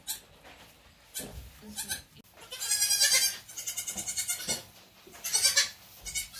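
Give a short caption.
Newborn goat kids bleating: about five short calls, one after another.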